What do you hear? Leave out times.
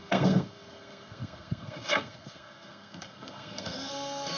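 A few knocks of wood being handled.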